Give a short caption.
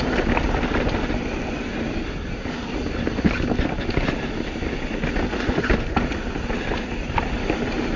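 Intense M16 downhill mountain bike rattling and clattering over a dirt trail, heard close up from a GoPro: a continuous rumble of tyres on dirt with irregular knocks and clicks from roots and rocks.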